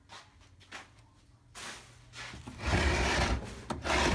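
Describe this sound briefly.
A few faint clicks.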